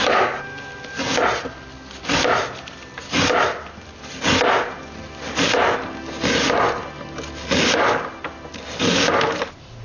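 A chef's knife slicing through half an onion on a cutting board: nine slow, evenly spaced cuts, about one a second, each a short crunch ending on the board. The cutting stops near the end.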